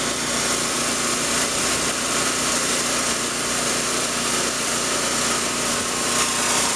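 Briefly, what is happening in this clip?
Air compressor running steadily while a tractor tire is aired up to seat its bead on the rim.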